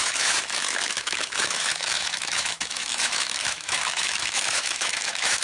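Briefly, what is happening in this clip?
Brown kraft wrapping paper crinkling and crumpling loudly as a package is unwrapped by hand, with a few brief pauses.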